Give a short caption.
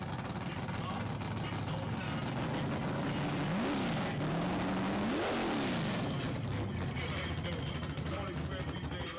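A Chevrolet Malibu's engine revving amid crowd chatter.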